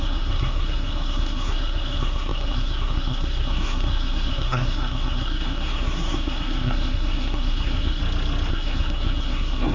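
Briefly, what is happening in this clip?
Motor boat's engine idling steadily. A few short knocks and clatters break in.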